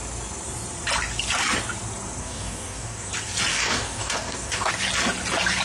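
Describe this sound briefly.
Water spraying from a garden hose nozzle onto a tarp and into shallow water, a steady, loud spray.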